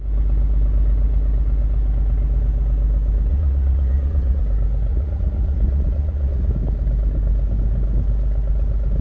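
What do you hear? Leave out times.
Boat engine running steadily, a continuous low drone heard on board.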